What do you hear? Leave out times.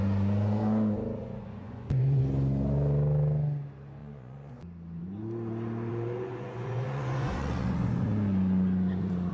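Several cars taking a tight bend one after another, their engines revving up as they accelerate out of the corner and dropping back with gear changes. The sound switches abruptly from one car to the next several times.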